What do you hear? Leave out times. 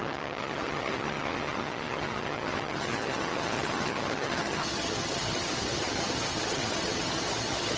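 Waterfall running high after heavy rains, its falling water making a loud, steady rush.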